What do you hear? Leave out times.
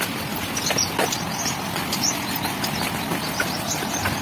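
Footsteps on a dry dirt path strewn with twigs and leaves.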